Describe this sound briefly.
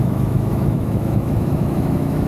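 Honda CBR500R's parallel-twin engine running steadily as the motorcycle rides along at road speed, with a constant rush of wind noise over it.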